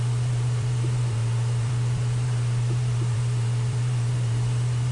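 Steady low hum: one constant low tone with a faint higher overtone, unchanging throughout, of the kind picked up by a recording setup rather than made by any action.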